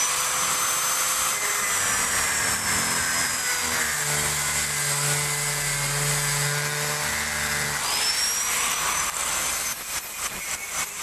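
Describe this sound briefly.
Handheld electric angle grinder running and grinding the edge of a 5 mm acrylic sheet.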